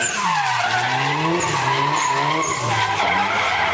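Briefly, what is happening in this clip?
Toyota Corolla AE86 drifting. The engine revs rise and fall over and over as the throttle is worked, over a continuous, wavering tyre squeal.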